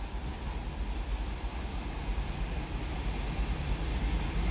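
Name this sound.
passenger train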